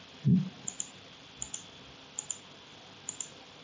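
Computer mouse clicking, a press-and-release pair about every three-quarters of a second, four times. About half a second in there is one brief, low vocal sound, louder than the clicks.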